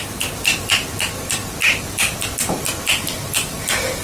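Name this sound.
finger snapping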